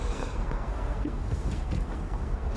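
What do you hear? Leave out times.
Steady low background rumble with a few faint, soft taps and rustles as a person sits down on a car's open tailgate.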